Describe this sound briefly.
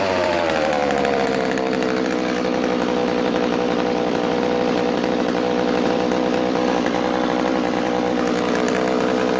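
Vintage Husqvarna 32, a 32cc two-stroke chainsaw powerhead with no bar or chain, running just after starting. It holds a steady speed.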